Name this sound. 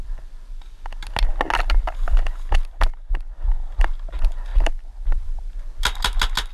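paintball marker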